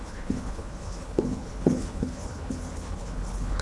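Marker pen writing on a whiteboard: faint strokes with about five light ticks of the tip against the board.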